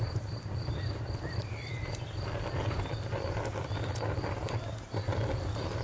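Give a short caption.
Wood fire burning in a fireplace.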